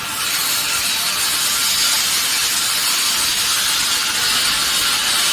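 Vacuum dispersing mixer running, a steady hiss.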